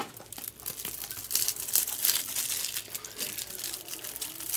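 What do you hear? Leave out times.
Plastic wrapping crinkling and tearing as trading-card packaging is opened by hand.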